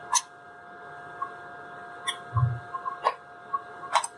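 A plastic computer mouse shell being handled and closed back up after a cable repair: about six sharp plastic clicks and taps, with a soft low bump in the middle, over a steady faint electrical hum.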